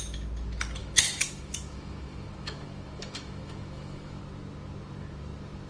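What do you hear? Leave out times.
Hand wrench tightening the gear-oil filler bolt on a Honda scooter's final-drive case: scattered metallic clicks and clinks in small clusters, over a steady low hum.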